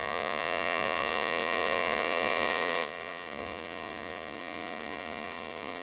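Moulinex electric hand mixer starting with a short rising whine and running, its beaters whipping warm egg whites and sugar into meringue in a glass bowl. About two and a half seconds in it suddenly gets quieter and runs on steadily.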